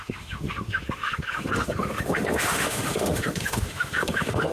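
A flock of white chickens clucking with short, rapidly repeated calls, turning louder and more agitated in the second half with scuffling and squawks as one bird is grabbed.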